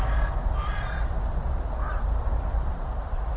Tempelhofer Feld, Berlin, Deutschland - January afternoon ambience
at the poplars, afternoon in January, a few dun crows, dry leaves in the wind, Autobahn drone
(Sony PCM D50, DPA4060)